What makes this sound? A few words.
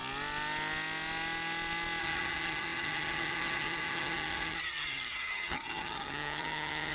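brush cutter engine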